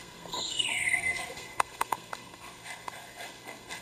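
Cavalier King Charles spaniel puppy giving a high whine that slides down in pitch, followed by a few short, sharp squeaks.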